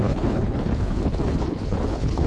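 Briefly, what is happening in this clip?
Piper Pawnee tow plane's piston engine and propeller running steadily on the ground, heavy with wind buffeting on the microphone.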